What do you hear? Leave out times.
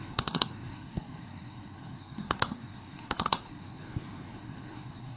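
Fingertip taps on a phone touchscreen, picked up by the phone's own microphone: irregular sharp clicks, some of them in quick pairs like double-taps.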